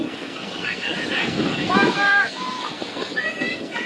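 High-pitched young voices shouting and calling across a rugby pitch around a ruck, with wind rumbling on the microphone.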